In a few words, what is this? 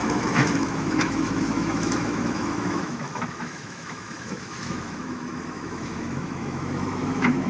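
backhoe loader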